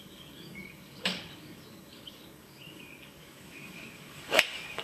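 A TaylorMade M2 7-iron swung down and striking a golf ball cleanly off a range mat, a short swish ending in one sharp, loud click near the end: a well-struck shot. A fainter knock comes about a second in, over faint bird chirps.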